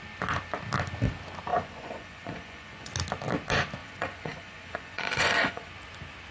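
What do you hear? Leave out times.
Plastic Lego bricks being handled and pressed together.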